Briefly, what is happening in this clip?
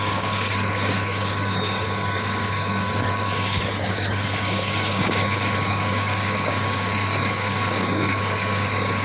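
Koi pond pump running with a steady low electric hum, with a few faint knocks from handling.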